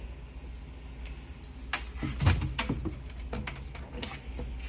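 Small bell on a feather wand cat toy jingling in quick irregular bursts as kittens bat and grab at it, mostly from about two seconds in, over a steady low hum.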